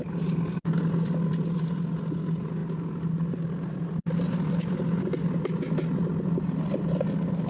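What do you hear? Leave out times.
A steady low hum, with faint scraping and clicks of a knife cutting watermelon flesh away from the rind.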